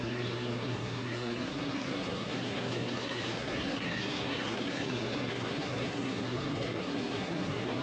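Evaporative (swamp) cooler running: a steady rush of fan air and water trickling through the cooling pads, with a low steady hum underneath.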